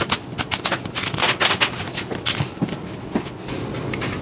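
Quick irregular run of sharp plastic clicks and snaps as a Dell Inspiron 5391's screen bezel is pried loose from its clips by hand, thinning to a few faint ticks about three seconds in.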